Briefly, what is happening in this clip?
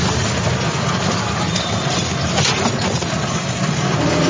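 Riding in an open-sided motorised auto-rickshaw: its motor whines and rises slowly in pitch as it picks up speed, over steady road and wind noise and occasional rattles of the body.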